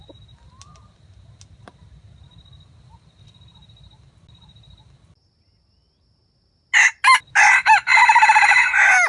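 Red junglefowl rooster crowing: about six and a half seconds in, two short sharp notes, then a crow of about two seconds that comes out broken and stuttering and falls away at the end.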